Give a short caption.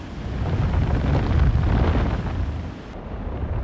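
Masaya volcano's lava lake churning.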